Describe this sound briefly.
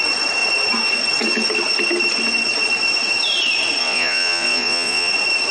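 Tropical forest ambience: a steady high-pitched insect drone.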